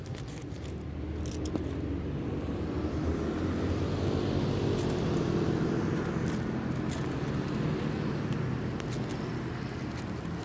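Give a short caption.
City street traffic: cars and other vehicles driving past.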